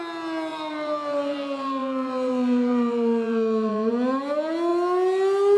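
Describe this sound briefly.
ACA P-10 single-tone rotating electromechanical siren sounding the attack signal.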